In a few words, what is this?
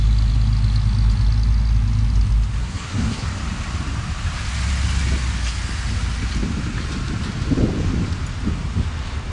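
car engine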